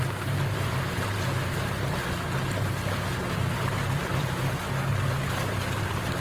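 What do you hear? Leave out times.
Motorboat engine running steadily under way, a constant low hum with the rush of water along the hull.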